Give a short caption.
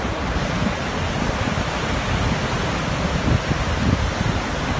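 Small waves breaking and washing on a sandy beach, a steady hiss of surf.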